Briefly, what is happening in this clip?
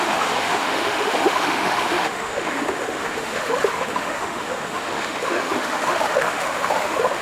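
Shallow river water rushing over stones, with splashing from wading and a fish thrashing in the shallows, busiest in the first two-thirds.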